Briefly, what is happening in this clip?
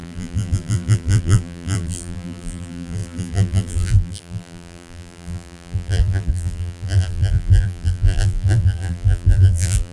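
Pencil strokes scratching on paper in quick runs of hatching, with dull low thumps under the strokes and several short pauses between runs.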